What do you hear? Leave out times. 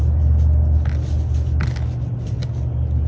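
Mourning dove pecking at seed on a hard feeder tabletop: irregular sharp little clicks and taps, some in quick pairs, over a steady low rumble.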